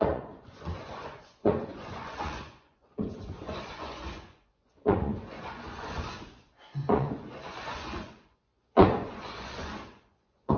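Hand plane shaving the wooden top edge of a truck camper's wall: seven even push strokes, each starting sharply and rasping for about a second, with short pauses between.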